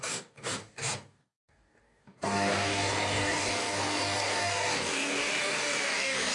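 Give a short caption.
A cordless drill gives a quick rattle of clicks as it drives into a stop block on the saw fence.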